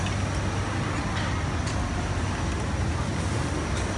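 A steady low hum of running machinery or background noise, with a few faint light clicks of a metal tool working on a sewing machine's underside mechanism.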